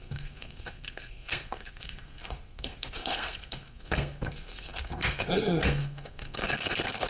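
A deck of tarot cards being handled and shuffled on a wooden table: scattered taps and slides of cards, then a dense burst of rapid card flutter about six and a half seconds in.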